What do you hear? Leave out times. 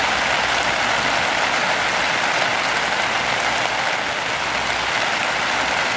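Steady rain falling: an even, unbroken hiss with scattered ticks of individual drops.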